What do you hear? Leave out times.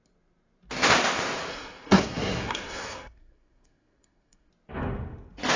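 Firecrackers going off in an open space, played back from a recorded clip.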